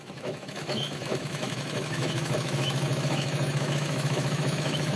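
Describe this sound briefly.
Sewing machine stitching a seam, running a double line of stitches.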